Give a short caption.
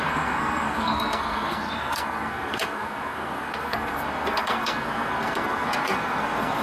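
A few sharp clicks and knocks of a hose clip being done up by hand in an engine bay, over a steady rushing noise that swells and fades.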